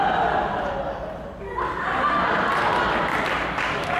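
Theatre audience laughing. A voice trails off in the first second or so, then laughter swells about two seconds in.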